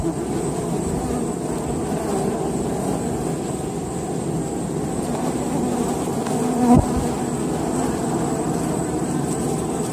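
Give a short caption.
Honey bees buzzing in a steady hum around a wooden hive box.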